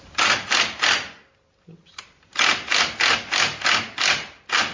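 Ryobi cordless impact wrench blipped in short bursts on a brake caliper bolt, three in the first second and then eight more at about three a second, double-checking that the bolt is tight.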